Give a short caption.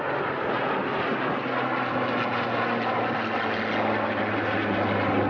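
A Supermarine Spitfire and a Eurofighter Typhoon flying past together. The Spitfire's piston engine drone mixes with the Typhoon's jet rush in a steady, loud aircraft sound.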